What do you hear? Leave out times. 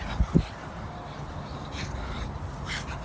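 Dogs chasing each other in play, with short high yaps scattered throughout over a low steady rumble.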